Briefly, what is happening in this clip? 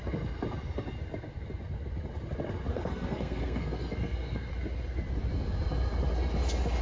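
MBTA commuter rail train passing close by.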